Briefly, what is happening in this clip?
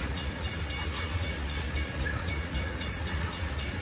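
Loaded coal hopper cars of a freight train rolling past at steady speed: a continuous low rumble with steel wheels on the rails.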